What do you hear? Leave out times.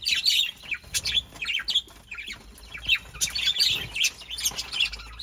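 Flock of budgerigars chattering and chirping, a busy run of short, high calls.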